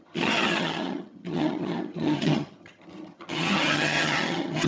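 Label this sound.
power drill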